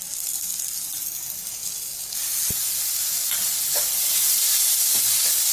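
Grated carrot and sugar mixture frying in ghee in a nonstick pan, sizzling as grated paneer goes in and a wooden spatula stirs it. The hiss grows louder from about halfway through, with a few scrapes and taps of the spatula against the pan.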